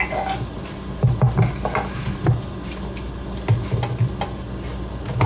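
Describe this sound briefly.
Covered frying pan with beef strips simmering under a glass lid, giving irregular small ticks and pops, some in quick clusters.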